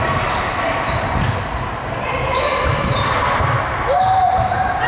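Volleyball being hit and bouncing on a gym court: several dull thuds roughly a second apart, with a few short sneaker squeaks, all echoing in a large hall.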